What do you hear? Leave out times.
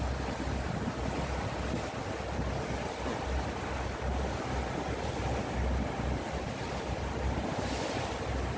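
Wind buffeting the microphone, with the rush of water against a moving boat beneath it.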